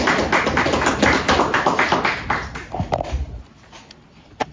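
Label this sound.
applause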